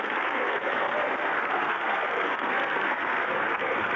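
Audience applauding, steady and sustained, with a few faint voices among the clapping.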